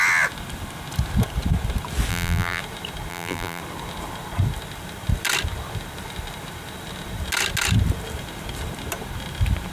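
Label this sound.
bird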